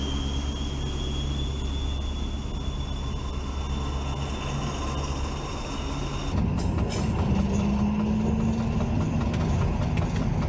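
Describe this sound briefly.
Train running sounds in three abruptly joined sections.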